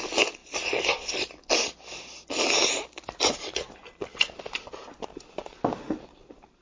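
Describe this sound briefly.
Close-up eating sounds of red-braised chicken heads.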